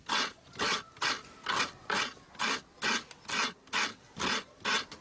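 Coconut half scraped by hand against the blade of a wooden coconut grater stool, making a steady run of rasping strokes, a little over two a second.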